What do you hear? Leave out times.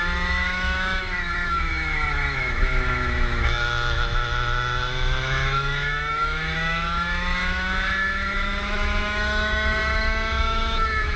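Go-kart engine heard from the driver's seat, its pitch climbing as the kart accelerates along the straights and dropping back as it slows for the corners, rising and falling repeatedly.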